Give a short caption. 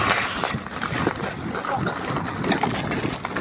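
Ice hockey skates scraping and carving across the ice.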